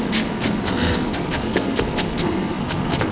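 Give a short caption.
Paint brush dry-brushing the raised tiles of a small model roof.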